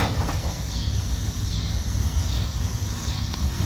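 Insects chirping in a faint, evenly pulsing high band over a steady low rumble, with a short knock at the very start.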